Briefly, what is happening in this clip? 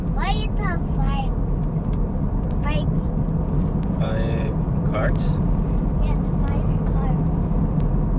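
Steady low rumble of road and engine noise heard inside a car's cabin while cruising at expressway speed, with scattered quiet voices on top.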